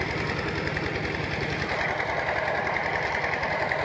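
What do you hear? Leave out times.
Kubota RT120 two-wheel walking tractor's single-cylinder diesel engine running steadily with a fast, even knocking beat while it drives the cage wheels through paddy mud.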